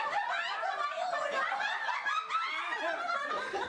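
A group of people laughing together, several voices overlapping in snickers and chuckles, with some talk mixed in.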